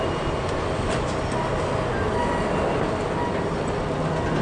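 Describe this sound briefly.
Freight train of tank cars rolling past.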